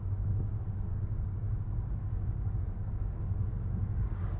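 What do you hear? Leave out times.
The 1966 Ford F100 pickup's 302 (5.0 L) V8 running steadily at cruising speed, heard from inside the cab as a low drone with road noise.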